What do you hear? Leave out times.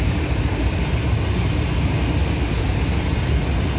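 Long freight train of covered goods wagons rolling past on electrified track: a loud, steady rumble of wagon wheels on the rails.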